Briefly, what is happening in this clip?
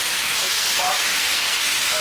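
Heavy rain pouring down, a loud steady hiss.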